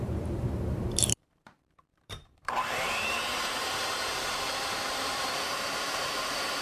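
Heavy cream pours softly into a glass bowl. A sharp click and a short silence follow. About two and a half seconds in, an electric hand mixer starts up with a rising whine and runs steadily, its beaters whipping the cream.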